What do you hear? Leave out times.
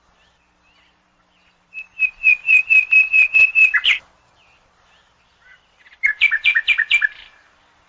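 African grey parrot chirping in three quick runs of high, whistle-like notes.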